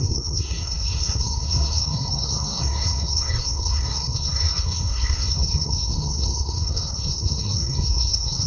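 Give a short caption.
A steady chorus of insects, two high shrill trills going on without a break.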